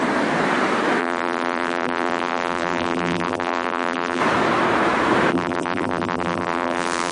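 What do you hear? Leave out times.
Trains rolling over the station approach tracks: a steady rumble of wheels on rail.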